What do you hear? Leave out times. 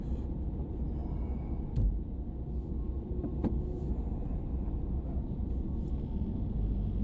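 Road and engine rumble inside a car's cabin in city traffic.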